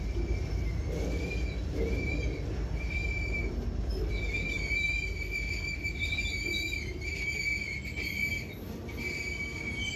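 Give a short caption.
Freight train's boxcars rolling past close by: a steady low rumble of wheels on rail.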